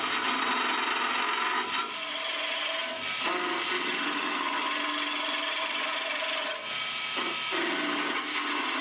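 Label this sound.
wood lathe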